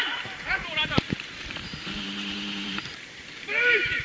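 Distant shouting on a football pitch: a few short calls in the first second or so and another just before the end. A steady pitched tone sounds for about a second in the middle.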